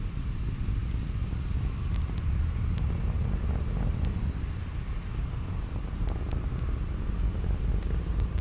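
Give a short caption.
Falcon 9 v1.1 rocket's nine Merlin 1D first-stage engines heard from the ground during ascent: a steady deep rumble with scattered sharp crackles.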